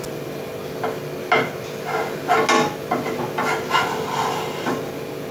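Wooden spatula tapping and scraping against a non-stick frying pan as it works under a dorayaki pancake to check its underside. A few light knocks and short scrapes, starting about half a second in.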